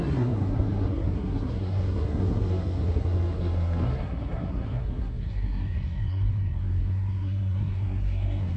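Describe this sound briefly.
A motor vehicle's engine running under way.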